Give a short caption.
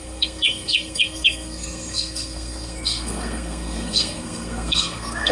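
Caged bulbuls (kutilang) singing: short, clear whistled notes and chirpy phrases.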